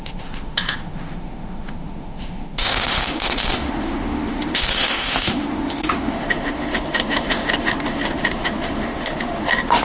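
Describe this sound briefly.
Electric arc welding in several crackling bursts, a nut being welded onto a steel block, with metal clinks and taps of the parts being handled between the bursts.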